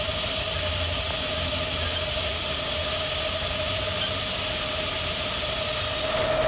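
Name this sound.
TIG welder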